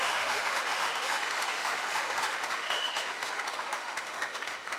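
Audience applauding, dense steady clapping that thins a little toward the end.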